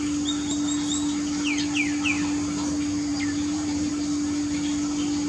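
A steady low hum, with high bird chirps over it: a short run of clipped notes about half a second in, then three quick falling chirps around one and a half seconds in and a fainter one a second later.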